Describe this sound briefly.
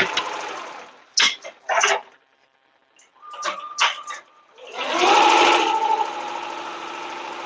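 Tajima multi-needle embroidery machine stitching steadily, a running drone with several held tones.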